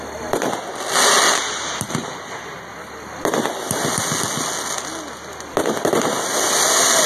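Aerial firework shells bursting overhead: about six sharp bangs at irregular gaps, two of them in quick succession a little past five and a half seconds in. A brief rushing noise swells and fades about a second in, and a steady hiss builds near the end.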